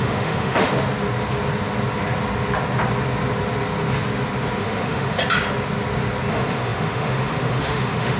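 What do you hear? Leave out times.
Steady hum of a commercial kitchen's gas burners and machinery, with a curry simmering in a frying pan and about half a dozen sharp clanks of pans and utensils scattered through it.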